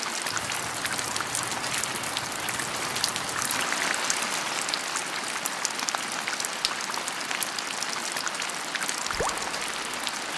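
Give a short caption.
Steady rain falling and pattering on hard surfaces.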